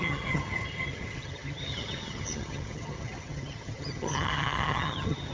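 Outdoor ambience of birds chirping, with one louder animal call lasting about a second, a little after four seconds in, over a low rumbling noise.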